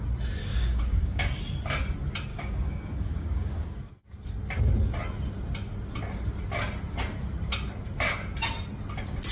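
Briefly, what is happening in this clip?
Freestanding pull-up tower's steel frame clicking and creaking irregularly under repeated bodyweight pull-ups, over a steady low rumble.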